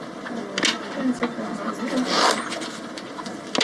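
Two sharp clicks about three seconds apart, with a brief soft swish between them, over a quiet room.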